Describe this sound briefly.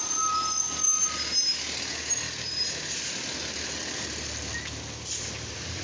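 Heavy tanker truck's diesel engine running as the truck moves along the street.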